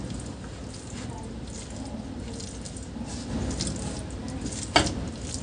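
Fingers mixing and mashing rice with curry on a plastic plate: faint wet squishing, with two short clicks about three and four and a half seconds in.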